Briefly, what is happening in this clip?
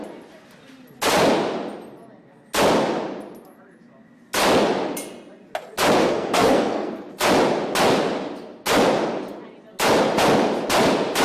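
AR-15 rifle fired semi-automatically, about twenty shots, each echoing off an indoor range.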